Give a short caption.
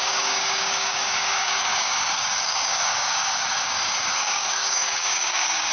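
Align T-Rex 450 electric RC helicopter's motor and rotor whining steadily in flight, with a hiss of rotor wash.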